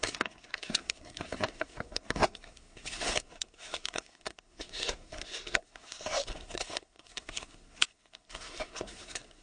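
Handling noise from a handheld camera being picked up and turned around: irregular rubbing, scraping and clicking of fingers against the camera and its microphone.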